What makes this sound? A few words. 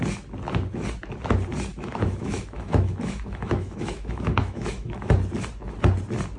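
foot pump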